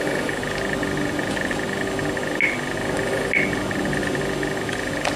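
Two short, sharp clicks about a second apart, each with a brief high ring, from a Samsung smartphone being handled and tapped, over a faint steady hum.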